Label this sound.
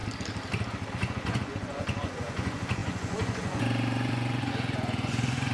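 motorcycle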